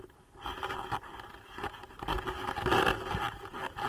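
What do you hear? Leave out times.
Airflow rushing over an action camera's microphone in flight.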